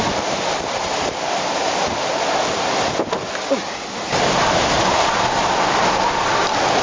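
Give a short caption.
Hurricane-force wind of a hurricane's eyewall blowing steadily, a dense rushing noise.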